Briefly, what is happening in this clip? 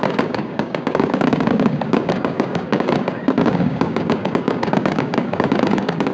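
Aerial fireworks display at full intensity.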